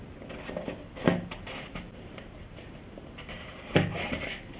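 Plastic battery base being screwed by hand back onto a camping lantern: faint scraping of the plastic threads, with a few light knocks of plastic on plastic, about a second in, about three and a half seconds in and just before the end.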